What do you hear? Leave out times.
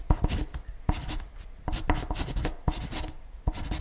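Pen scratching and tapping on paper in quick, irregular short strokes while drawing and writing.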